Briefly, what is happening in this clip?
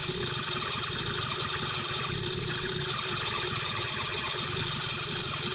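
Electric starter motor cranking a Cison L4-175 miniature four-cylinder flathead engine.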